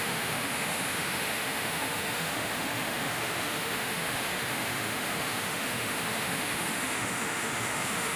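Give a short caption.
John Deere 5038 D tractor's diesel engine running loud and steady, close by.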